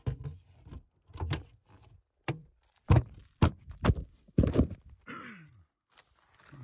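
A run of irregular thuds and knocks as a heat pump's sheet-metal filter access panel is put back on and someone moves about on a plastic vapor barrier, with a brief rustle of the plastic sheeting after the loudest knocks.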